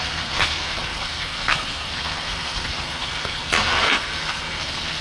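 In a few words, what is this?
match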